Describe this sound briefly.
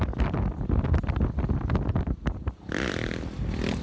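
Wind buffeting the phone microphone held out of a moving car's window, over engine noise.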